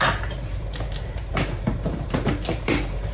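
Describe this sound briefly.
A black kitchen ladle knocking and clicking against a stainless steel pot of thick soup as it is stirred and set to rest in the pot: a handful of separate knocks.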